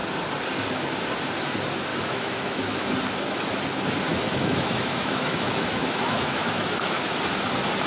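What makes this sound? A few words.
waves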